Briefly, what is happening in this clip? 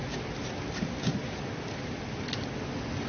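SpikeBit screwdriver bit backing a small screw out of a circuit board: a few scattered light clicks and ticks over a steady hiss.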